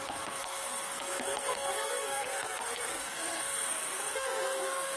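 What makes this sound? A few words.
chisel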